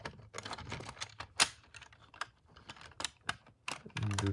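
Hard plastic panels of a Studio Series 44 Optimus Prime toy trailer clicking and clattering as they are pushed and worked back into place, a rapid string of small clicks with one sharper click about one and a half seconds in.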